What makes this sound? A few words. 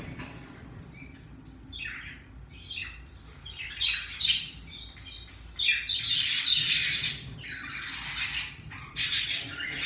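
parrotlet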